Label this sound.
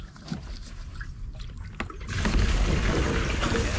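toilet emptying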